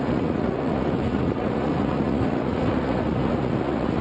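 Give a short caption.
FPV quadcopter in flight, heard through its onboard camera microphone: a steady rush of wind noise with the hum of the motors and propellers underneath.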